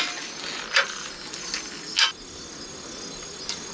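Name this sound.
crickets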